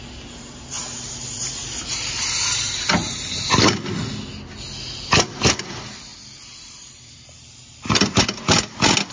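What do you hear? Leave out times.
Metal tool knocks and clicks on the rear strut's lower bolt.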